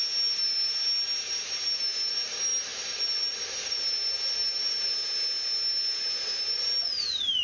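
High-speed dental handpiece running with a steady high whine over a hiss while its bur bevels the cavity margins of a plastic typodont molar. About six and a half seconds in it is let off and the whine falls steeply in pitch as the turbine spins down.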